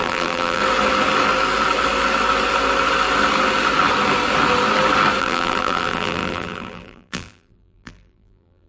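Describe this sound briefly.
Electric hand blender motor running on its chopper-bowl attachment, chopping parsley into pesto.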